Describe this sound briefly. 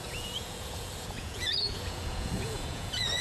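Scattered short bird chirps over a steady outdoor background, with faint voices in the distance.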